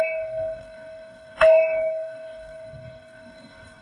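A bell struck twice to open the meeting, once right at the start and again about one and a half seconds later. Each strike rings on with a clear tone and fades slowly. They are the last two of three strikes.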